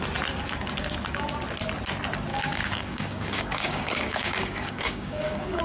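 Sheets of bouquet wrapping paper crinkling and rustling in the hands as they are folded and tucked around a bouquet's stems: a run of irregular small crackles, a little louder just past the middle.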